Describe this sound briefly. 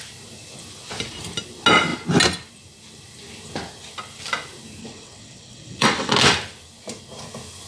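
Metal cutlery clinking against ceramic plates: a handful of separate sharp clinks with softer taps between them.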